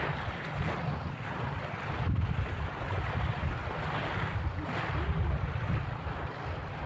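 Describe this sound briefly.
Small waves washing onto a pebble beach, with wind rumbling on the microphone.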